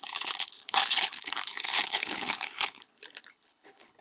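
Foil trading-card pack of 2020 Bowman Draft Sapphire being torn open and crinkled by hand; the crinkling stops about three seconds in, followed by a few faint ticks.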